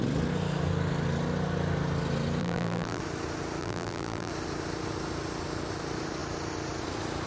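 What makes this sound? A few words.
pressure washer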